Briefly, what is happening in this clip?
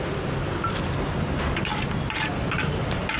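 Repeated clinks and knocks of cooking pots and utensils over a steady low background hum.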